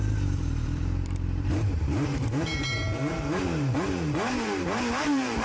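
Motorcycle engine running steadily, then revved over and over from about two seconds in, its pitch rising and falling about twice a second.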